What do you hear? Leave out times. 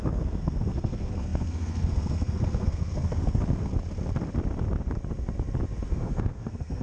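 Wind buffeting a motorcycle-mounted camera microphone while riding, over the low drone of a Yamaha Super Ténéré XT1200ES's parallel-twin engine.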